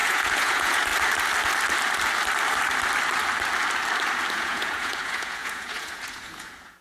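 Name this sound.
applause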